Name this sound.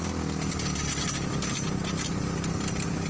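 ATV engine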